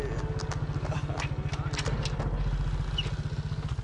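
A small motorcycle engine idling loudly and close by: a fast, even low putter, with people's voices over it.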